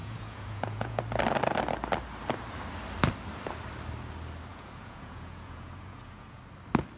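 Aerial fireworks bursting: a rush of crackling between one and two seconds in, several smaller pops, and sharp booms about three seconds in and near the end. A low steady hum runs underneath.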